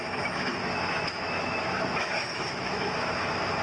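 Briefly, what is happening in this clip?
Hydraulic rock breaker on an excavator arm hammering granite in rapid repeated blows, with a few brief pauses, over the steady running of the excavator's engine.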